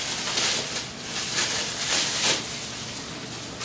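Small clear plastic parts bag softly rustling and crinkling as it is handled and opened, with a few slightly louder crinkles.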